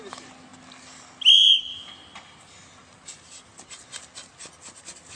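A coach's sports whistle gives one short, shrill blast about a second in, the start signal for a sprint drill. It is followed by a quick run of light taps, about four a second.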